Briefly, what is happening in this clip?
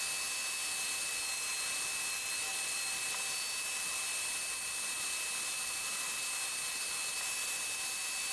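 Dremel 4300 rotary tool on a flex shaft running at high speed, its burr cutting and shaping wood: a steady high whine made of several thin tones that waver slightly as the burr bites, over an even hiss.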